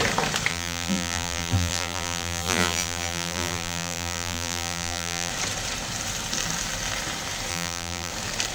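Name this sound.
frying food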